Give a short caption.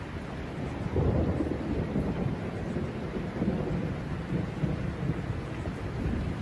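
Rainstorm.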